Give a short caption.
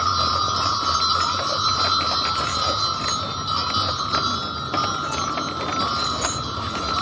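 Steady jingling of bells on a team of draft horses' harness as they pull a wagon, over a running clatter of hooves and wagon rattle on packed snow.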